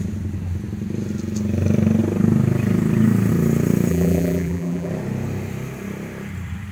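A passing motor vehicle's engine, growing louder to a peak about two to four seconds in, then fading away.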